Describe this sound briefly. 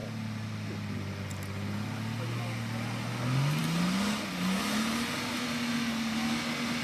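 Nissan Patrol 4x4's engine working under load as it crawls up a rutted rocky track.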